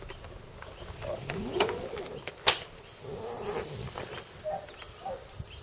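Braided luff-lacing line being pulled through a metal grommet in the mainsail and around the wooden mast: irregular rope rubbing and scraping, with a sharp click about two and a half seconds in.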